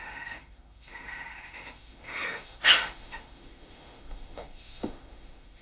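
Bulldog growling in short bouts, with one sharp bark about two and a half seconds in.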